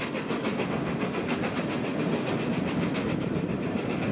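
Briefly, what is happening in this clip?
Flying Scotsman, an LNER A3 three-cylinder 4-6-2 steam locomotive, working its train away along the main line.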